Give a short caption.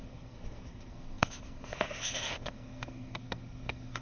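Bengal cat's claws scratching and catching on carpet and a fabric toy: scattered small clicks.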